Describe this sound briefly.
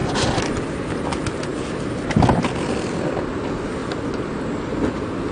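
Steady rushing wind noise.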